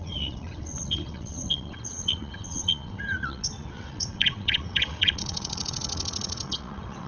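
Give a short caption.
Small birds chirping, with short calls, quick rising and falling whistles and rapid trills coming again and again, over the steady low rumble of a car driving.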